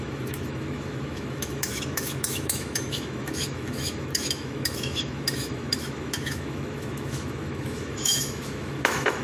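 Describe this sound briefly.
A spoon clinks and scrapes against a bowl as thick date paste is scraped into whipped egg batter, over a steady low hum.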